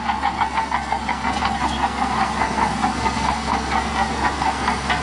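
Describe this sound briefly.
Shantui DH17C2 bulldozer's diesel engine running with a rapid, even pulsing.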